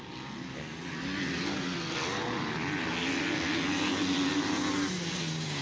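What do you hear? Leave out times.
Several motocross bikes racing around a dirt track, their engines revving up and dropping off again and again as they go through the gears, jumps and corners, so the pitches overlap and keep rising and falling.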